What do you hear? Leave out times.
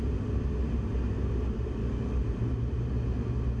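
Steady loud cabin noise of a microgravity research aircraft in flight: a deep, even engine and airflow rumble.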